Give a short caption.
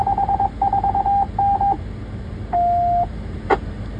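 Police radio traffic.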